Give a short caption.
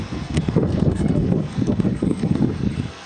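Wind gusting on the camera microphone.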